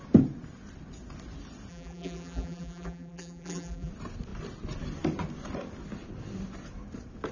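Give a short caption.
A cardboard shipping box being handled and opened: irregular knocks, scrapes and rustles of the cardboard flaps and packing.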